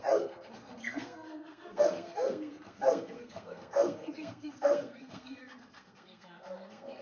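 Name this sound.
dog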